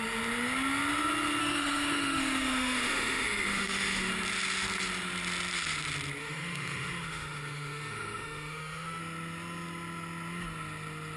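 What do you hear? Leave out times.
Yamaha RX-1 snowmobile's four-stroke four-cylinder engine running under way, its pitch rising and falling with the throttle.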